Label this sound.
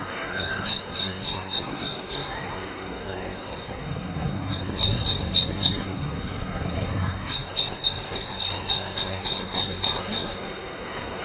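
bird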